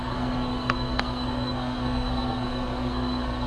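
Robo 3D R1+ 3D printer auto-homing: a steady electric hum from its motors and fans, with a few faint clicks.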